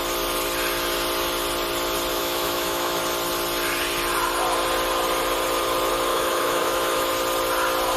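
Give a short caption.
Pressure washer jet blasting a rusty steel plate on a concrete floor: a loud, steady hiss of spray with a steady droning hum from the machine underneath.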